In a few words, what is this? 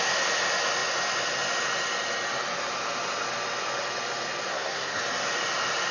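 hair dryer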